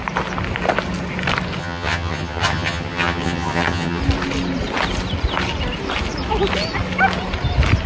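Footsteps and scattered sharp clicks over indistinct voices of people, with a steady low hum underneath.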